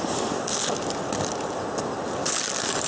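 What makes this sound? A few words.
rustling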